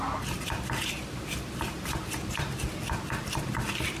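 Wooden spoon knocking and scraping against a ceramic bowl while diced apple is mixed with cinnamon and maple syrup: a run of light, irregular clicks, about a dozen.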